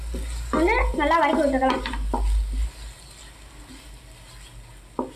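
A wooden spatula stirs and scrapes vegetables frying in oil in a nonstick pan, with a light sizzle. A voice is heard briefly in the first half, and a couple of light knocks of the spatula against the pan come near the end.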